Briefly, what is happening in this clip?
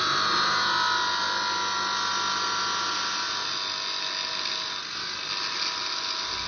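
Steel knife blade being ground on a motor-driven grinder wheel.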